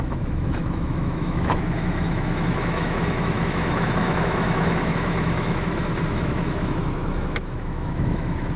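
Lorry engine idling steadily, with a few sharp clicks over it.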